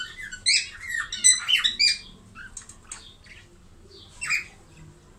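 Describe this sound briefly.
A courting pair of budgerigars chirping and chattering in short, high bursts, with quieter stretches between and a few lower squawks.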